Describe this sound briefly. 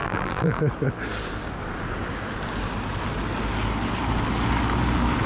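Road traffic on a wet road: the hiss of car tyres on wet tarmac.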